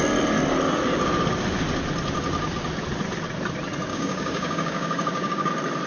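Boat engine running steadily, a continuous motor hum with a thin steady whine over it.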